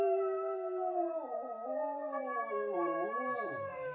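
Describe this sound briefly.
Wolfdog howling while lying down.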